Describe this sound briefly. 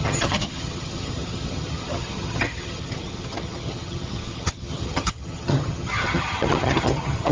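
Industrial machinery running inside a caged cell: irregular clanks and knocks over a faint steady hum.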